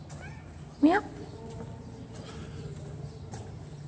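A cat giving one short meow about a second in, its pitch rising steeply, against otherwise quiet room tone.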